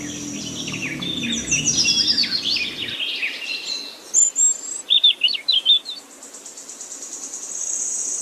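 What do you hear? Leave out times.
Outdoor birdsong, many short chirps, over a high steady insect drone that fades in and out.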